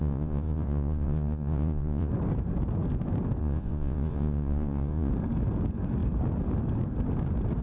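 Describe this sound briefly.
Wind buffeting the microphone of a bike-mounted camera, with tyre and road rumble, as a mountain bike rides at speed. The sound is a loud, steady low rumble throughout.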